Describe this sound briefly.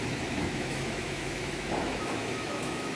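Sawmill log-handling machinery running: a powered roller and chain conveyor carrying heavy logs, a steady mechanical rumble with a thin whine that comes and goes. A few knocks.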